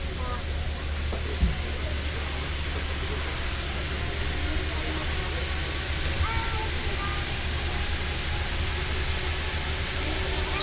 Metro Port Maillot, Paris, France - (581 BI) Metro ride Port Maillot -> Georges V
Binaural recording of a metro ride from Port Maillot to Georges V (line 1).
Recorded with Soundman OKM on Sony PCM D100.